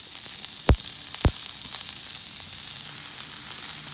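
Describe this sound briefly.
Sliced pork frying on a hot black metal griddle.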